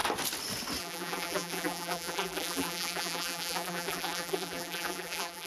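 Goat kids crowding and jostling in a pen: a busy, continuous clatter of hooves on the floor and bodies knocking about.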